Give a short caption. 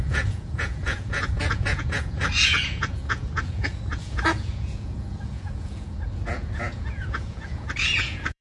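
Domestic ducks quacking.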